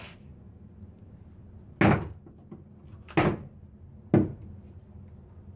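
Short bursts of aerosol smoke-tester spray from a Sabre can in a pole-mounted applicator cup, fired at a smoke detector, each with a clunk as the applicator is pushed up to trigger the can. One softer burst comes at the start, then three louder ones about one and a half, three, and four seconds in.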